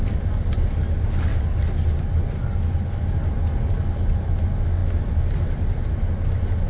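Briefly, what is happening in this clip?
School bus driving at road speed: a steady low rumble from the engine and tyres, heard inside the cab, with scattered rattles and clicks from the bus body.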